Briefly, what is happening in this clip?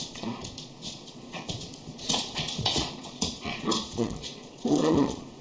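A schipperke puppy and a miniature pinscher playing over a plush toy: claws clicking and scrabbling on a wooden floor.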